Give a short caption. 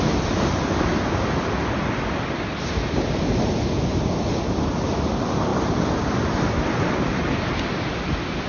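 Rough ocean surf: a steady wash of waves breaking on the beach.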